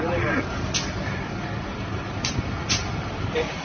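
Street traffic noise: a steady low hum of vehicle engines, broken by three short, sharp hisses.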